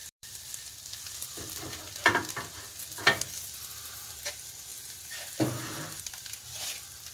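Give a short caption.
An omelet sizzles faintly in a stainless steel frying pan on a butane camp stove, with a few scrapes and taps of a metal spatula against the pan.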